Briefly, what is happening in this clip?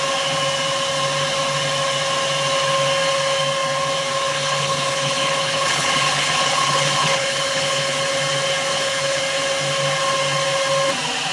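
Metal lathe spinning up.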